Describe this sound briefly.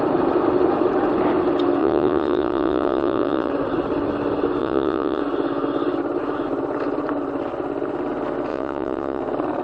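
Ride noise picked up by a bike-mounted camera: road and wind noise with a humming tone that slowly falls in pitch.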